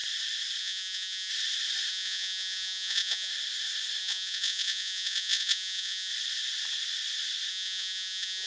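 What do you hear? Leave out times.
Steady insect chorus, a continuous high-pitched drone that holds the same level throughout.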